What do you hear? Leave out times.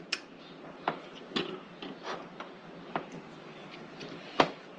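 Irregular metal clicks and light knocks of an AN hose fitting being clamped in a bench vise with aluminum jaws and worked on with tools.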